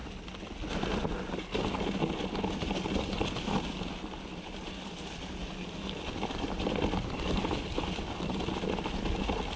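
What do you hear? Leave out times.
Mountain bike rolling fast down a dirt trail: continuous tyre and drivetrain noise with a steady hum, wind on the microphone and a few sharp knocks over rough ground.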